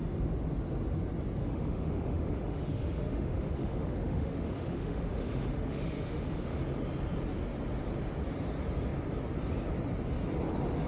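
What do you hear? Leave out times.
R179 subway train running at speed, heard from on board.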